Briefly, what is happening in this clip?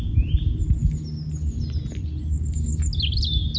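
Footsteps on a gravel trail with small birds chirping.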